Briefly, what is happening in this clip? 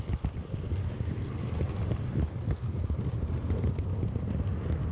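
HO-scale model train running around the track, heard from a camera riding on a wagon of the train: a loud, steady rumble and rattle of the wheels and cars on the rails.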